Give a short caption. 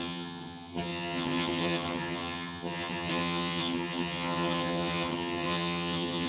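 Two-stroke brushcutter with a nylon-cord head running at high revs.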